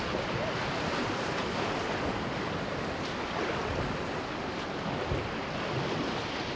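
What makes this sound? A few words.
rapids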